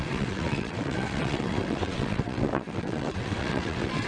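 Coal train's freight cars rolling past close by: a steady, loud rumble and rattle of steel wheels on the rails.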